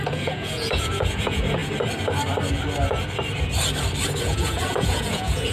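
Steel machete blade scraping in quick back-and-forth strokes on a whetstone, with a sharp tick at each stroke, about three a second, as the edge is polished toward a shine.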